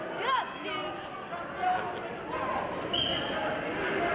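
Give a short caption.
Mixed voices of spectators and coaches echoing around a gymnasium, with frequent short squeaks and a few thuds from the wrestling on the mat.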